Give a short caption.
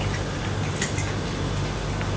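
A cat handling a piece of bacon on a tiled floor.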